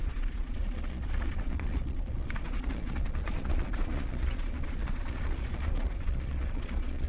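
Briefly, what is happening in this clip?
Wind rumble and rattle on a handlebar-mounted GoPro Hero 8 as a mountain bike runs down a rough trail.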